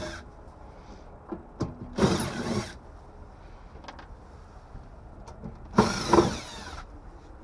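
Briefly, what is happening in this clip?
Cordless drill-driver backing out the screws of a boiler burner door.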